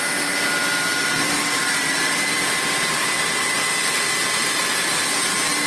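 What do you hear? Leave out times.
Concrete boom pump truck's diesel engine and pump running steadily at working speed.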